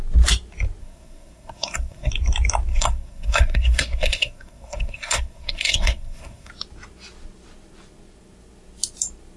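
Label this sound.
computer keyboard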